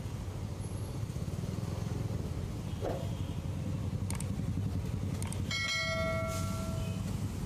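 Motorcycle engine running steadily with road and traffic noise while riding. About five and a half seconds in there is a short, bright metallic ring lasting about a second, and a brief falling chirp comes earlier.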